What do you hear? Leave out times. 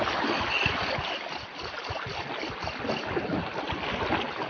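Sea water washing and gurgling over a shallow rocky reef, swelling and easing in surges.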